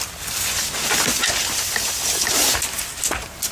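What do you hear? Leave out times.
Irregular clicks, knocks and rustling, as of things being handled and moved about.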